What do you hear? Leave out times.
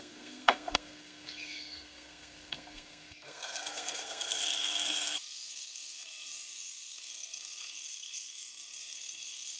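Power saws cutting wood in several short edited stretches of steady, high-pitched cutting noise, one of them a table saw cutting a board.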